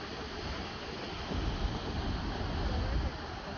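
Steady rush of Niagara's American Falls, a dense even noise with a deep low rumble.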